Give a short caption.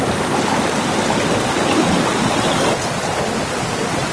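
River rapids rushing over rocks: a steady loud rush of water that shifts in tone a few times.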